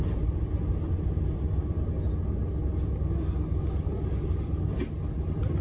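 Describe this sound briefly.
Isuzu Erga city bus with its four-cylinder diesel under way, heard from inside the cabin.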